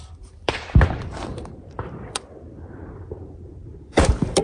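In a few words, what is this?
rifle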